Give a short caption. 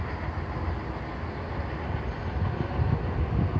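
Steady outdoor background rumble and hiss with irregular low gusty swells, and no single distinct event standing out.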